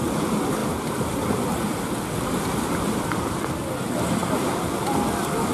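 Small sea waves washing steadily onto a sandy beach.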